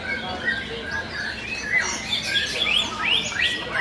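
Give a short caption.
Several caged white-rumped shamas singing at once: a dense, unbroken mix of clear whistled phrases, quick rising and falling notes and rapid chirps.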